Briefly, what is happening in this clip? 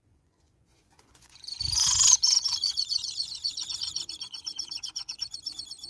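Hornbill calling at the nest hole: a fast, pulsing, high-pitched chatter that starts abruptly and runs on, breaks off.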